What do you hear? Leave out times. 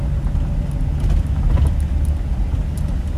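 A car being driven.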